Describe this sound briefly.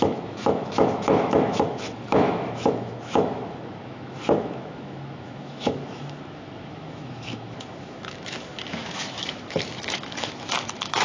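Kitchen tap water running while a potato is scrubbed under it with a scouring pad.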